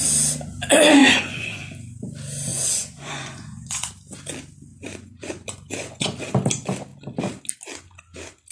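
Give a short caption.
Chewing and crunching of raw cucumber slices: a run of small wet crackles.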